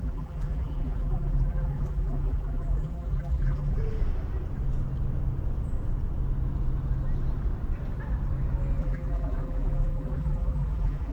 The Malvern Theatres, Malvern, UK
A warm, quiet afternoon in the Priory Park behind the theatres. I sit outside the rear entrance to the foyer concentrating on the passing voices, birds, a jet plane, and children playing far in the distance.
MixPre 6 II with 2 Sennheiser MKH8020s on the table in front of me at head height while I am sitting.